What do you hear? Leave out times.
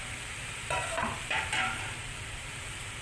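A tempering of onions, round red chillies and cumin sizzling in hot oil, with scattered clinks of a stirring spoon.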